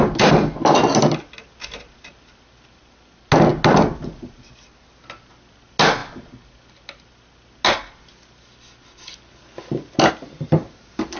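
Hammer striking a centre punch against the end of an electric motor's housing to make alignment marks, each blow a sharp metallic knock. Three quick blows come first, two more about three and a half seconds in, then single blows about five and a half and seven and a half seconds in, with lighter knocks near the end.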